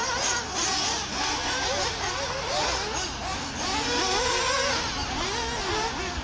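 Several 1/8-scale nitro RC buggy engines revving together, their high-pitched whines rising and falling over one another as the cars run on the track.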